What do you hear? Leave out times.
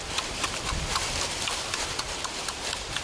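Close-up chewing and lip-smacking of someone eating roasted turkey by hand.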